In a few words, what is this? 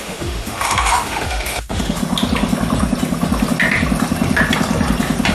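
engine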